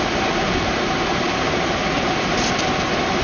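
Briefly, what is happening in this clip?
Tempura deep-frying in a pot of hot oil, a steady sizzle.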